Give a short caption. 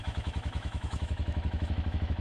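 Royal Enfield Himalayan 411's single-cylinder engine running with a steady, rapid pulsing beat.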